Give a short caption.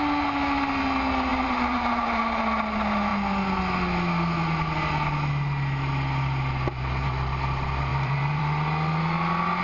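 BMW race motorcycle engine at racing speed, heard from on board with wind rushing over the microphone.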